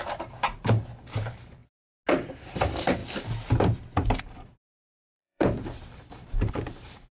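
Cardboard Panini Impeccable hobby box being handled: the box and its inner tray slide, tap and knock against the table in three bursts separated by short silences, the sharpest knocks a little over one and a half seconds in and again about five seconds in.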